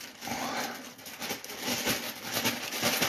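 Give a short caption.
Plastic bag crinkling and rustling with small crackles as it is handled, while duckweed and tank-bottom debris are tipped into a tub of water.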